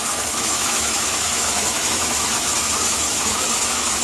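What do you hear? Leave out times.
Bathtub tap running steadily, water gushing into the tub without a break.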